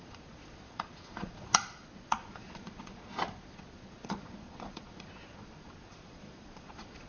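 Utility knife blade scoring the paint seal along the bottom edge of a wall plate: a string of short, sharp scratches and clicks, the loudest about one and a half seconds in, growing fainter in the second half.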